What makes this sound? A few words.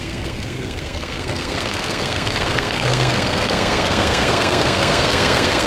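crowd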